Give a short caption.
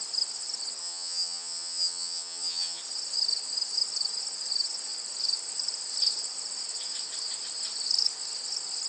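Steady chorus of crickets and other insects, a continuous high trilling in two pitch layers.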